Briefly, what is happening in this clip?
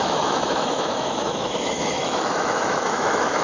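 Restored brass gas blowtorch burning, its blue flame giving a steady hiss.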